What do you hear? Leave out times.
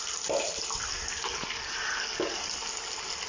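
Marinated chicken pieces deep-frying in hot oil in a pan: a steady sizzle with frequent small crackles and pops.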